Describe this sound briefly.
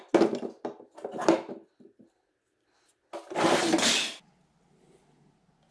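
Old wooden boards knocked and shuffled on a workbench.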